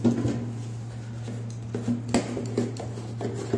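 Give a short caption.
Hard plastic toilet-cistern fittings clicking and knocking as they are handled and fitted against the plastic tank, in scattered irregular taps, over a steady low hum.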